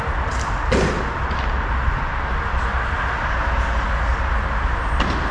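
A few sharp knocks of a padel ball off rackets and the court: the loudest about half a second in, another near the end. Under them runs a steady low rumble.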